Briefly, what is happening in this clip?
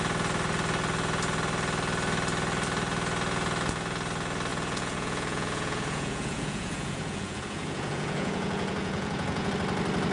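Homemade bandsaw mill running under its own engine, driving the band blade round its wheels.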